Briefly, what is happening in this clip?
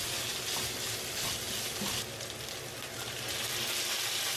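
Eggplant and ground pork sizzling in a hot nonstick wok while being stirred with a plastic spatula, with scattered scrapes and light knocks of the spatula on the pan.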